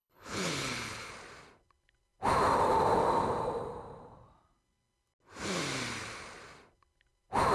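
Slow, deep breathing: a breath in, then a longer, louder breath out that fades away. It happens twice, and the second breath out starts near the end.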